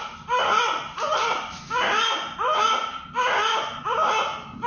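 Newborn baby crying in a steady run of short, high-pitched wails, about seven in a row, each rising then falling, with a quick breath between them.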